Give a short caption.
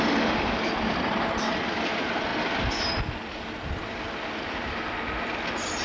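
British Rail class 37 diesel locomotive's English Electric V12 engine running as it draws in along the platform.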